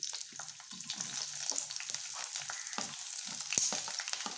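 Green bell pepper pieces dropping into hot mustard oil with onions in a ceramic-coated kadhai, sizzling steadily, with many short clicks and taps from the pieces landing and the spatula against the pan and plate.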